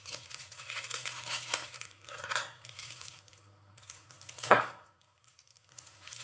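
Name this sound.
food chopper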